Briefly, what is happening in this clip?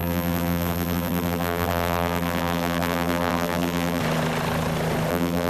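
Bell 429 helicopter at takeoff power, its twin turboshaft engines and four-blade main rotor lifting it off the pad and climbing away. It makes a loud, steady rotor drone with a thin high turbine whine above it.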